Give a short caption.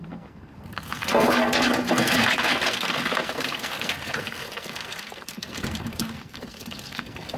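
A haul of fish tipped out of a trap, the fish flapping and splashing in water with a crackling, pattering rush.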